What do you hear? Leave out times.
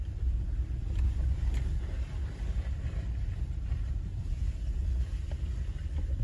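Jeep Gladiator driving slowly over a wet, rutted dirt road, heard from inside the cab: a steady low rumble of engine and tyres.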